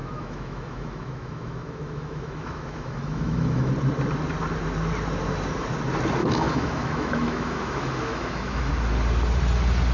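Off-road vehicle engines running at low crawling speed over rough ground. The engine note grows louder about three seconds in. There is one sharp knock about six seconds in, and a heavier low rumble builds near the end.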